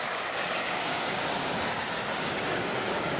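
A formation of five Aermacchi MB-339PAN jet trainers flying past, their Rolls-Royce Viper turbojets making a steady, loud jet noise that deepens toward the end.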